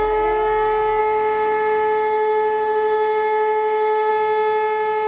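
Rooftop civil-defence siren sounding during a siren test: its pitch finishes rising in the first half-second, then it holds one steady, loud tone.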